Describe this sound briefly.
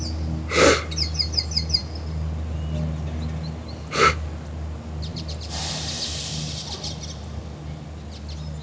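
A woman crying quietly with her face in her hands.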